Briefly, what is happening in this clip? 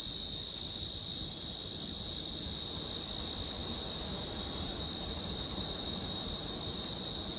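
Steady, high-pitched drone of a chorus of night insects, holding one pitch.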